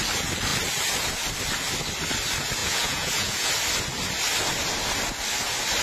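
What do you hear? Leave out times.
Typhoon wind and driving rain, a loud steady rush with gusts buffeting the microphone.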